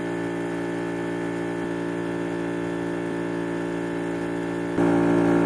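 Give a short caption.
Yong Heng high-pressure PCP air compressor running with a steady hum while topping off an air tank.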